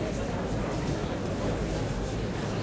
crowd int show movement walla murmur active whispers no steps nice smooth detailed sweetener
recorded with Sony PCM-D50, Tascam DAP1 DAT with AT835 stereo mic, or Zoom H2